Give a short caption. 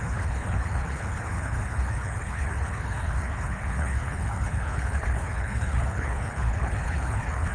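Steady outdoor background noise: a low, wavering rumble under an even hiss, with a few faint short high chirps.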